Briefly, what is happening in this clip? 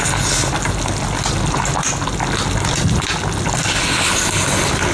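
Wet crackling of a large shrimp's shell being pulled apart by hand, with many small clicks, along with wet chewing.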